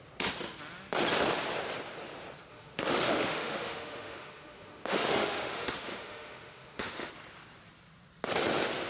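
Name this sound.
fireworks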